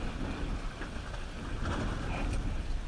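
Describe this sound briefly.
Wind buffeting the microphone over steady boat and water noise at sea, with scattered sharp clicks and knocks of gear handling.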